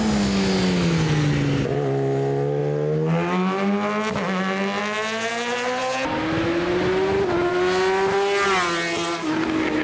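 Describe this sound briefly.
Superstock 1000-class superbike racing at full throttle up a hill-climb course, its engine screaming high and climbing in revs, with sudden drops at upshifts.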